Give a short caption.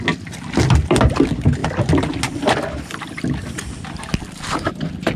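Irregular knocks, clicks and scrapes against a small wooden-and-fibreglass outrigger boat as a hand-lined hairtail (ribbonfish) is hauled aboard and handled. Underneath is a steady wash of water and wind.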